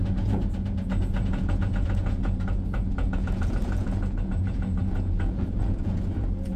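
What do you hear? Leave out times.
Excavator-mounted hydraulic rock breaker hammering rock in a rapid, steady stream of blows, over the excavator's diesel engine running, heard from inside the cab.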